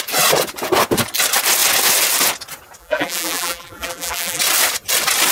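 Clear plastic wrapping rustling and crinkling in irregular bursts as a small coffee bean cooler is unwrapped and handled, with a short pause about two and a half seconds in.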